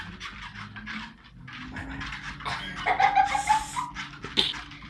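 Home treadmill running with two small dogs trotting on its belt: quick taps of paws and claws over the steady hum of the motor. A brief whine comes about three seconds in, the loudest moment.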